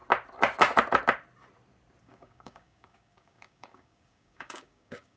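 Small objects handled on a desk: a quick run of clicks and rattles about half a second in, then scattered light clicks and taps as an ink sample vial is uncapped and a pen is picked up.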